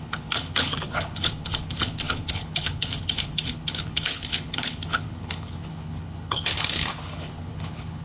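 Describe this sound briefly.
A small Phillips screwdriver backing out the motherboard screws of an HP Pavilion 17 laptop's plastic base: several runs of rapid light clicks and ticks.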